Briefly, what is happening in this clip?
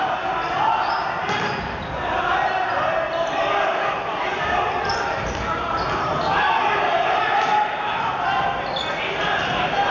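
Volleyball rally in a large gym: the ball struck in passes, sets and spikes with sharp smacks that echo through the hall, under players' shouts and calls.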